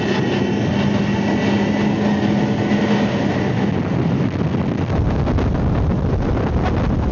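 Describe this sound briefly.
Triple Seven Marine 627 supercharged V8 outboards running at high speed: a steady drone of engine tones over the rush of wind and water.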